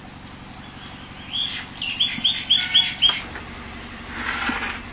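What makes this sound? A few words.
bird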